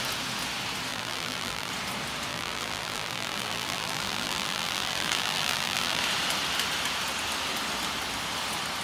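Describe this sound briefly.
Standard Gauge tinplate toy trains, among them an Ives 3243 set, running on three-rail metal track: a steady rushing rumble of wheels and motor that swells several times as a train passes close by.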